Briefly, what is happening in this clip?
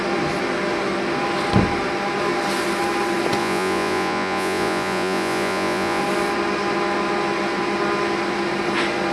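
Steady hum of a running electric motor, several fixed tones held without change.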